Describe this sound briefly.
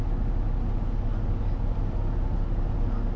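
Route bus heard from inside the cabin while driving: a steady, loud engine drone with road and tyre noise.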